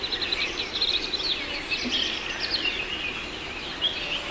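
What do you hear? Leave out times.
Outdoor ambience of many birds chirping and singing at once, a busy overlapping chorus over a faint steady background noise.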